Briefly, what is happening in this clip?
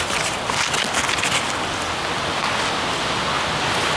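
Ground charcoal being scraped and gathered with a piece of bark on a leather sheet.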